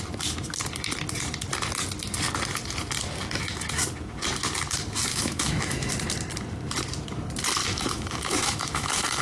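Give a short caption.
Foil wrapper of a Panini Revolution basketball card pack crinkling and tearing as it is opened by hand.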